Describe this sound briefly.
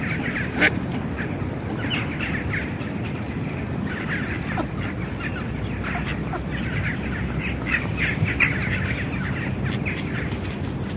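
Flock of mallards quacking and chattering in scattered bursts as they feed.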